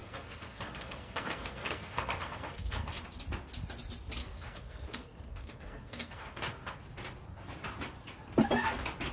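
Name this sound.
ratchet strap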